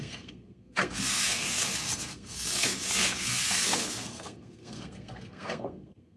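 Hands rubbing and working the paper backing against a sheet of Jessup grip tape, making a gritty rubbing sound. It comes in two long strokes starting about half a second in, then a few shorter rustles.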